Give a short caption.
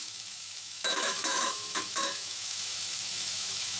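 Cabbage, carrot, peas and shredded chicken sizzling in a kadai on high flame.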